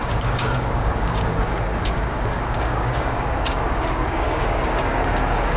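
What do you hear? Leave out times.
Scattered light metallic clicks and taps as an idler pulley and its bolt are fitted back by hand among the engine's belt pulleys, over a steady low hum.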